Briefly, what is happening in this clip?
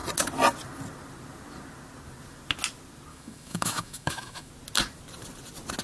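Thin plywood puzzle sheets being handled: plastic film peeled and crinkled off them.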